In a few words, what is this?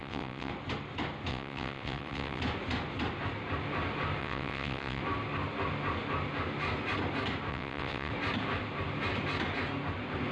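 power hammer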